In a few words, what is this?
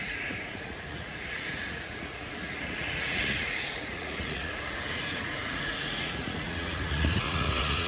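floatplane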